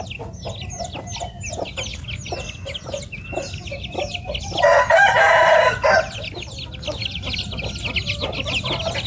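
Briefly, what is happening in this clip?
Free-range chickens feeding: chicks peeping and hens clucking throughout.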